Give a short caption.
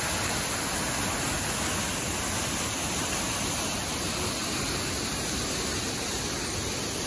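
Blodgett Canyon waterfall.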